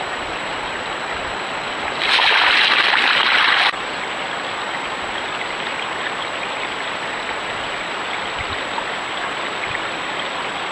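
A bald eagle splashing as it bathes in shallow open water: a rapid flurry of splashes lasting about a second and a half that cuts off abruptly, over the steady hiss of a trail camera's microphone.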